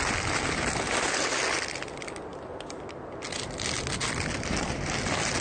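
Small clear plastic jewelry bags crinkling and rustling as they are handled and shifted about in a cardboard box, with a lull about halfway through before the crinkling picks up again.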